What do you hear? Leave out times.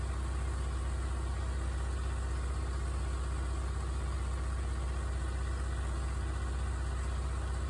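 Hürlimann 361 tractor's diesel engine running steadily at about 2000 rpm while cruising at an easy 25 km/h, heard loud from the driver's seat.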